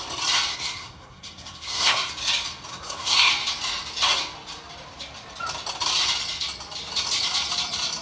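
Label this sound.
chain hoist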